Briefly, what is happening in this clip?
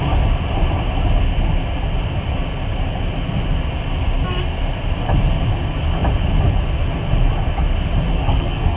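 Steady rumble of a moving passenger train heard from inside the carriage, with occasional faint clicks.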